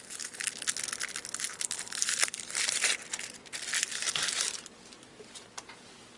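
Crinkly packaging being pulled off a brushless gimbal motor by hand: a dense run of rustling and crackling that stops about four and a half seconds in.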